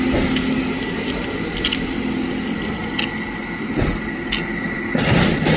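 Gloved hands rummaging through rubbish in a drain: scattered rustling and clicks of litter, loudest in a burst near the end, over a low steady hum that fades out about halfway through.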